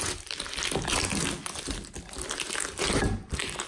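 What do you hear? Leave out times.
Hands squeezing and stretching clear glossy slime packed with foam beads: irregular crunching and crackling of the beads as the slime is worked.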